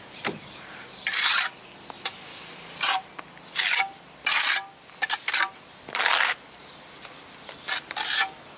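Steel pointed trowel scraping and smoothing wet rapid-set mortar over a patch on a stucco wall, in a series of short scraping strokes about a second apart, some in quick pairs.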